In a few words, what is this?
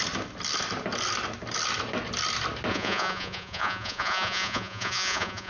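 ratchet wrench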